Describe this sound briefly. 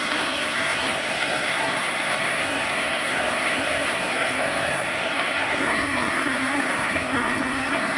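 Band sawmill running steadily, a continuous machine noise that holds an even level throughout.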